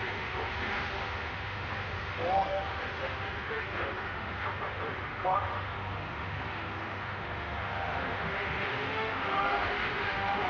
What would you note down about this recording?
British Motorcycle Grand Prix ... 125 race (contd) ... one point stereo mic to minidisk ...